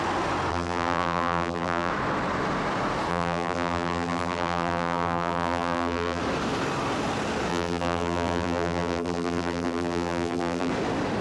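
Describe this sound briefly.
Steady street traffic noise.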